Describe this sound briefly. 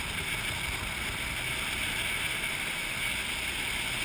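Jet boat running fast on a river: a steady rush of engine, churning water and wind over the low, side-mounted camera.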